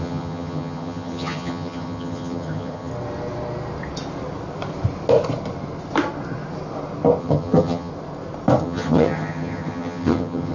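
Plum juice trickling and dripping from a paper carton into a small drinking glass, with several sharp clicks and knocks in the second half as the carton and glass are handled.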